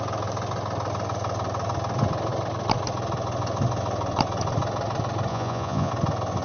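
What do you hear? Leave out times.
Tractor engine running steadily at an even pace, with a few low thumps along the way.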